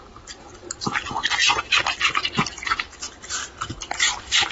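Small dog crunching a piece of raw apple: quick, crisp chewing crunches that start about a second in and go on irregularly.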